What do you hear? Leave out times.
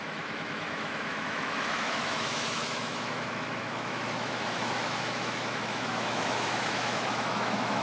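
1988 Mack MS300T Mid-Liner cab-over dump truck's diesel engine running as the truck drives and turns.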